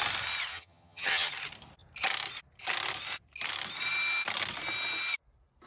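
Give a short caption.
Cordless half-inch impact wrench with a three-quarter-inch socket hammering the lug nuts loose on a travel trailer wheel, about six short bursts, one after another.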